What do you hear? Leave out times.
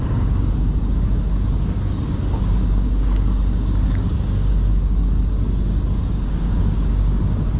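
Car ferry's engines running with a loud, steady drone and deep rumble, the noise of the lower deck while under way.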